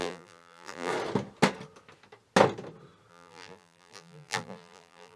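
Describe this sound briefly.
Inner chassis of a Sony Vaio PCV-LX1 computer sliding out of its outer case in three scraping pulls.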